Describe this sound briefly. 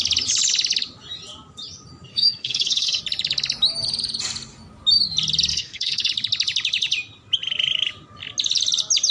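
Yellow domestic canary singing in phrases of fast trills, chirps and whistled notes, with short pauses between phrases.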